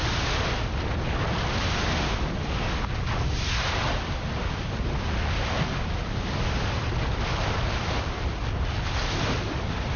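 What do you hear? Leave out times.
Bow wave of a Westsail 32 sailboat rushing and splashing as the heeled hull drives through chop under sail.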